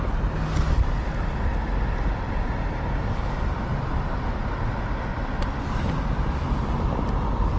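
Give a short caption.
Shallow creek water running over gravel, a steady wash close to the water's surface, with a low rumble underneath and a few brief splashes.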